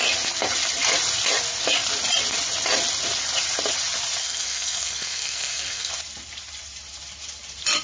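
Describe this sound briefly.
Food frying in a metal wok over a wood fire: a steady sizzle.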